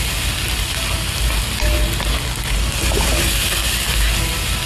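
Diced vegetables stir-frying in a wok: a steady sizzle as a wooden spatula turns them, with a few light clicks of the spatula on the pan.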